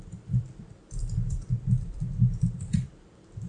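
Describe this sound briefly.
Computer keyboard typing in quick runs broken by short pauses, the keystrokes coming through mostly as low thuds with faint clicks.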